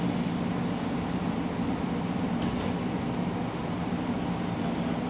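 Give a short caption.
Mobile crane's diesel engine running at high revs.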